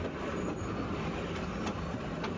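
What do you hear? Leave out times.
Diesel shunting locomotive DSA 273 running steadily along the line with a low engine drone.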